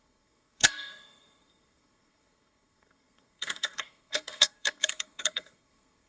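A single air rifle shot about half a second in: one sharp crack with a brief metallic ring. About three seconds later comes a quick run of metallic clicks and clacks as the rifle is handled, typical of the action being cycled for the next shot, with one more click at the very end.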